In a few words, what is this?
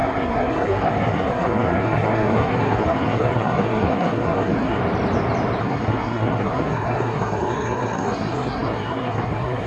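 traffic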